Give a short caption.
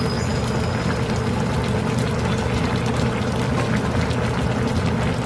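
Pork kimchi stew simmering hard in a wide pot, a dense crackle of small pops and bubbles over a steady low hum.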